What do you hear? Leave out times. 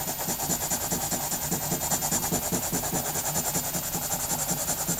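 Sketching strokes scratching steadily on paper in quick back-and-forth shading, with a constant faint high whine underneath.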